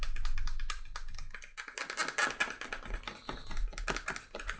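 A grooved wooden hand burnisher rubbed quickly back and forth along the edge of a leather holster coated with gum tragacanth, giving a fast run of rubbing strokes. The sound of the friction marks the burnishing compound growing sticky as it nearly dries and starts to work, the stage where the edge turns smooth and glossy.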